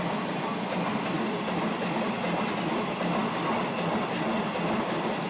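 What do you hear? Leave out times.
Freight train of steel hopper wagons rolling past at speed, a steady loud rush of wheels clattering over the rail joints.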